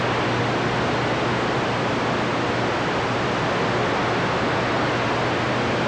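Steady hiss of static from a radio receiver's speaker, with no station coming through, and a low steady hum underneath.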